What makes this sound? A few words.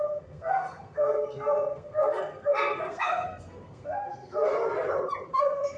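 dog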